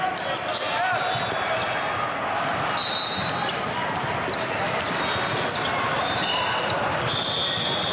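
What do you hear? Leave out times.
Busy volleyball hall din: many voices of players and spectators from several courts, with volleyballs being hit and bouncing and short high sneaker squeaks on the courts, all echoing in a large hall.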